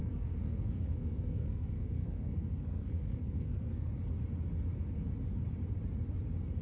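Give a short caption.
Airbus A320 cabin noise on final approach, heard inside the cabin at a window seat: a steady, loud low rumble of the engines and rushing air over the airframe with the flaps extended.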